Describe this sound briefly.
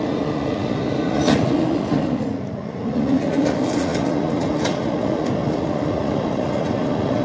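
Rear-loader garbage truck (International chassis, New Way packer body) running with its engine held at raised revs, a steady hum, while the packer works.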